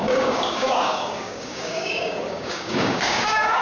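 Wrestlers' strikes and bodies hitting the ring mat: several sharp thuds echoing in a large hall, the last two close together about three seconds in, with a voice shouting near the end.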